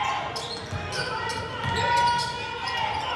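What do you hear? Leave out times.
A basketball bouncing repeatedly on a hardwood gym floor during play, echoing in a large hall, with voices underneath.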